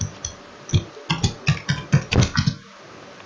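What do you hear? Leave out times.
Typing on a computer keyboard: short irregular runs of keystrokes with pauses between them.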